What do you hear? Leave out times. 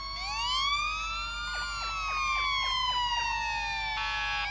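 Several fire truck sirens wailing at once, each rising and falling slowly and overlapping one another.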